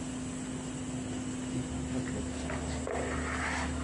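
Workshop room tone: a steady low hum, with a deeper rumble joining about two seconds in and two short clicks about three seconds in.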